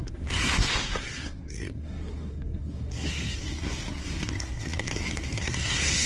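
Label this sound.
fishing reel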